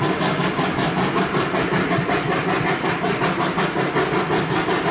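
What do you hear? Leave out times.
Level crossing warning alarm sounding, a rapid, even warble that keeps going at a steady level after the train has cleared the crossing.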